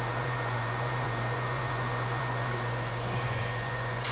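Steady low machine hum with a faint high whine, and one sharp click near the end.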